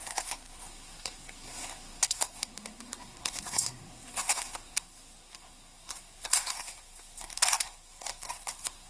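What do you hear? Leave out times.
Face-turning octahedron twisty puzzle being turned by hand through a repeated move sequence.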